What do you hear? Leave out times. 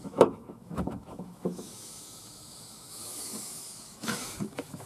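Footsteps, knocks and camera-handling bumps on the wooden floorboards of a pigeon loft.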